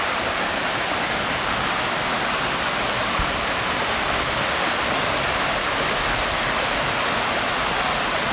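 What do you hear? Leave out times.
Steady rush of river water pouring over a waterfall or weir.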